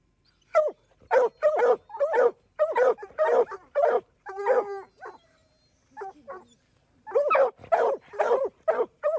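Leashed redbone and black-and-tan hounds barking excitedly in quick runs, about two to three barks a second, with one longer drawn-out bawl about four and a half seconds in and a short lull after it. The hounds are worked up, about to be turned loose on a fresh mountain lion track.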